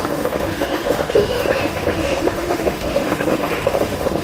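Pot of goat meat in broth boiling, bubbling steadily, with a wooden spoon stirring through the meat.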